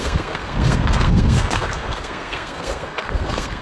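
Footsteps on wet, grassy ground, with a low rumble about a second in.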